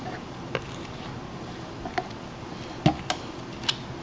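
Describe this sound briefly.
Irregular light clicks and taps of plastic mixing cups and a stir stick knocking against the silicone mold and other cups while resin is poured and scraped out.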